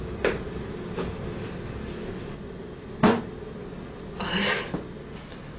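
Several sharp knocks and creaks of a person shifting and stretching in a desk chair, the loudest about three seconds in, with a short breathy rush a little past four seconds.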